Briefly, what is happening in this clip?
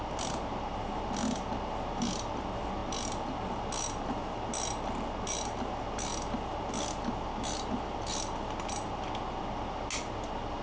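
Hand ratchet clicking as a socket on a long extension unscrews the oil filter housing cap of a BMW B46 engine.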